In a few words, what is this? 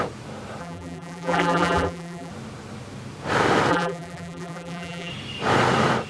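blowing breath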